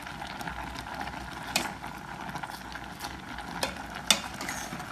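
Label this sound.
cooking pot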